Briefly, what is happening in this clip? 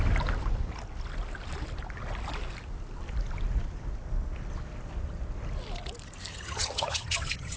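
Wind buffeting the microphone over shallow river water splashing around wading legs.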